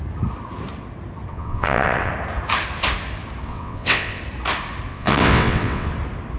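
Honor guard drill impacts: about six sharp, unevenly spaced strikes, each ringing out with an echo, the loudest near the end.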